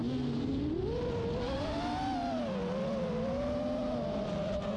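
FPV quadcopter's brushless motors whining, the pitch rising about a second in and then wavering up and down with the throttle.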